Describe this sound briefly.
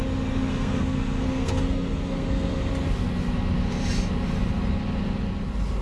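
Volvo EC220 excavator's diesel engine running steadily, heard from inside the cab as a constant low drone.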